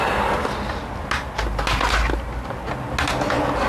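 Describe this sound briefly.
Plastic bottom cover of an ASUS TUF Gaming A15 laptop being pried off with a pry tool: a series of irregular sharp clicks and snaps as the case clips let go, among handling rattles of the plastic.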